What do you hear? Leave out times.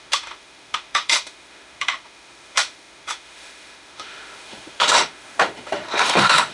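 Irregular sharp clicks and taps of stainless-steel shotgun parts and hand tools being handled on a workbench.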